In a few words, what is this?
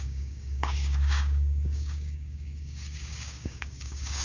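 handling noise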